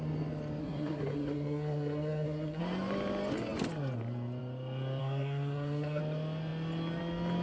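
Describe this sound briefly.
Supercharged 2007 Chevrolet Cobalt SS's 2.0-litre four-cylinder pulling under hard acceleration with supercharger whine, heard from inside the car.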